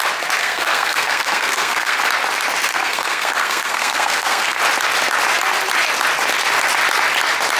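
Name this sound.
applause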